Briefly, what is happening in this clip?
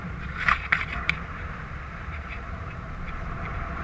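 Wind rushing over the camera microphone of a paraglider in flight.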